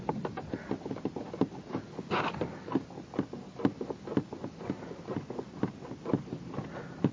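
Light, irregular clicks and knocks of hands working the plastic fittings and a knob on a kayak deck, with a brief scrape about two and a half seconds in.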